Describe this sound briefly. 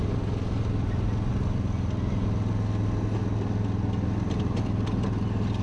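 Miniature ride-on train running steadily under way, a constant engine hum.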